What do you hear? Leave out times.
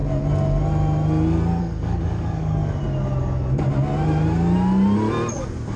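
Cabin sound of a 1,000 hp Nissan March race car's engine under hard acceleration and lifting off between corners. The engine note climbs steeply in pitch and drops back several times.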